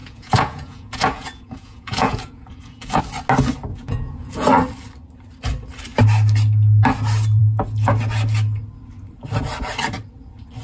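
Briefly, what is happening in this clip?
Cleaver chopping green onions and pork on a wooden cutting board.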